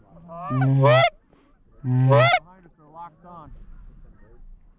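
Canada goose call blown loud and close: three two-note honks in the first two and a half seconds, each a low note breaking upward into a higher one, followed by fainter, more distant goose honking.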